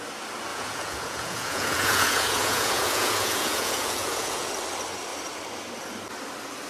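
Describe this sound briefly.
Old Hornby OO-gauge model steam locomotive and its coaches running on the layout's track: a steady whirring motor and wheel rattle that grows louder as the train passes close. Not a quiet runner.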